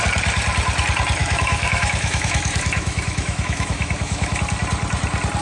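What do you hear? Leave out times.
Engine-driven sugarcane crusher running, its engine keeping a steady, rapid, even beat while cane stalks are crushed between the grooved iron rollers.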